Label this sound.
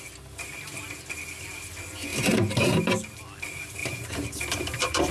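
glass jars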